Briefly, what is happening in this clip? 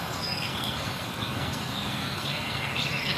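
Outdoor ambience of many small birds chirping and calling over a steady low background noise.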